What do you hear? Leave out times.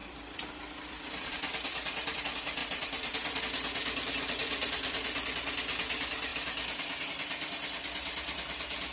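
Volkswagen Passat engine idling with a steady, fast pulsing vibration. The noise comes from its seized dual-mass flywheel, whose two masses have jammed and set the shaft vibrating.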